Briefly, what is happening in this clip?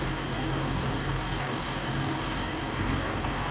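Lapidary grinding machine running steadily, its electric motor and belt-driven wheels giving a constant hum, as an opal is ground on the wet wheel. A brighter hiss comes and goes several times over the hum.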